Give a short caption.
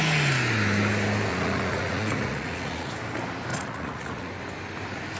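A car passing on the road.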